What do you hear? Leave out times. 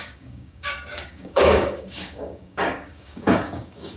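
Metal parts of a stopped table saw being handled and adjusted: a string of short clunks and sliding scrapes.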